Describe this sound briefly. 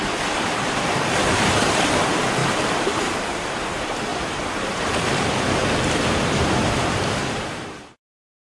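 Sea waves washing.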